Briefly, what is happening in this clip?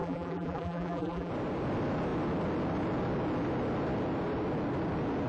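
Space Shuttle rocket noise during ascent.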